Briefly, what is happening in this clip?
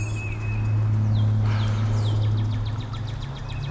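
A steady low hum, with a few bird chirps.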